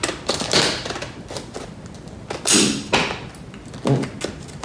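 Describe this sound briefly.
Clear plastic blister packaging crackling and clicking as it is handled and worked at to free the small parts inside.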